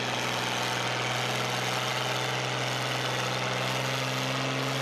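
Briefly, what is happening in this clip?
Oliver 1655 tractor engine running steadily under load while pulling a weight-transfer sled at a slow, held speed.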